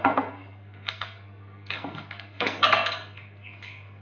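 Light knocks, taps and clatter of balsa-wood and foam model-airplane parts being handled and fitted together on a wooden table, in irregular bursts with the loudest near the start and about three seconds in. A steady low hum runs underneath.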